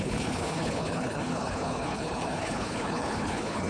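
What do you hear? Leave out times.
Diesel engines of heavy Volvo tipper trucks running steadily under load as they slowly tow an oversized load.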